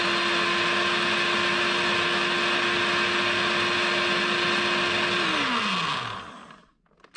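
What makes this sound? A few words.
electric grinder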